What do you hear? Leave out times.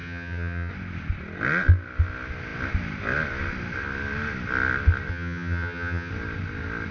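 Dirt bike engine heard from a bike-mounted camera, revving up and dropping back again and again as it rides a motocross track. Sharp knocks and rattles cut through several times as the bike hits bumps.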